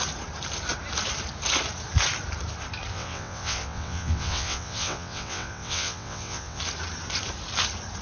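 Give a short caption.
Footsteps of a person walking at a steady pace across grass strewn with dry leaves, with light crunching at each step.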